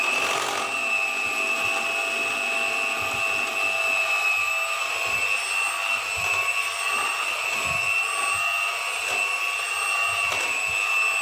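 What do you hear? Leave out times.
Electric hand mixer running steadily with a high-pitched motor whine, its beaters working through creamed butter and sugar as eggs are beaten in for cake batter.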